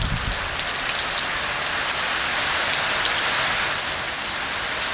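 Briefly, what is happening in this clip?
Heavy rain pouring steadily, a dense hiss of falling water.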